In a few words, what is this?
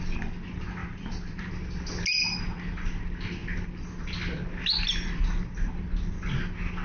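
lovebird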